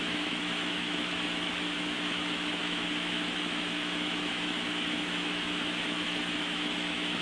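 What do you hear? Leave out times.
Steady static hiss with a low hum on a fire-dispatch radio recording, in a gap between transmissions.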